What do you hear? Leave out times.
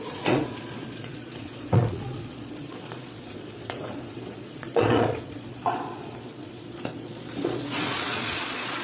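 Chopped taro leaves frying in hot oil in a kadai, sizzling steadily, while a metal spatula scrapes and knocks against the pan as they are stirred. The first stretch is quieter with a few sharp knocks.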